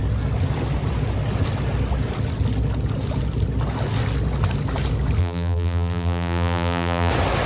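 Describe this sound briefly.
Small waves washing at the shoreline and wind on the microphone, over a steady low hum.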